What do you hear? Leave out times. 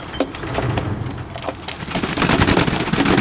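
Fantail pigeons cooing in several spells, with quick wing flaps and scuffling as the flock crowds around a water bowl.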